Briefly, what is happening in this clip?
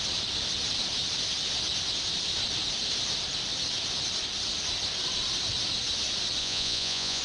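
A large flock of house sparrows chirping together in the trees at their evening roost, a dense, continuous high-pitched chatter that never pauses.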